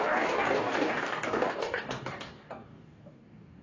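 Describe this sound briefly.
Audience applauding.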